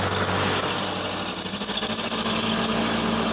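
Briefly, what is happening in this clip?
Benchtop mill-drill running.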